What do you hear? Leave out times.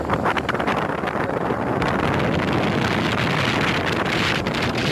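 Wind rushing over the microphone of a moving vehicle, most likely a motorbike.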